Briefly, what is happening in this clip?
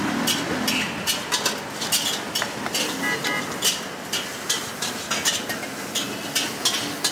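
Metal clinks and taps of a wire noodle strainer and utensils against a stainless steel soup pot and bowls: many quick, irregular knocks over a steady background hum.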